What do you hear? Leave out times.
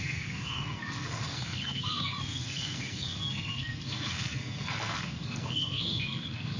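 Small birds chirping and twittering, with water sloshing and splashing now and then as a clay pot is dipped into a shallow ditch and filled.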